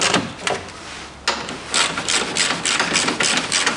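Hand ratchet with a socket on an extension clicking in quick runs as a bolt is turned, with a single sharper click about one and a half seconds in.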